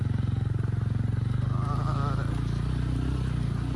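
Single-cylinder motorcycle engine running with a rapid, even chugging. Its note shifts about halfway through.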